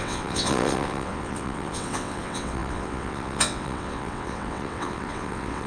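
A few light clinks of glass and kitchen utensils as spices go into a bowl of marinade, with one sharper clink about three and a half seconds in, over a steady low hum.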